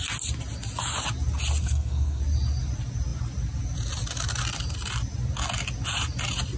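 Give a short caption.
Paper journaling stickers being handled and cut with scissors: scattered paper rustles and short snips.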